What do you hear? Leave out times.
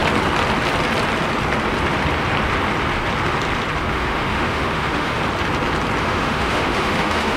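Steady rain.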